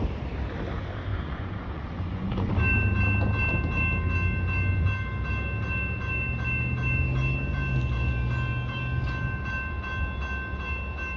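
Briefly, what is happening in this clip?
A car passes.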